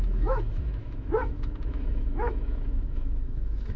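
A dog whining in three short, high yips, over the steady low road rumble of a car cabin.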